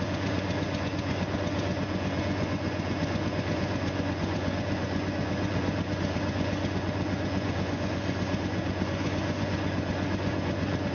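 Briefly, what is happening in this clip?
GE AC4400CW diesel-electric locomotives running hard under heavy load pulling a double-stack freight: a dense, steady diesel exhaust beat with a constant whine over it.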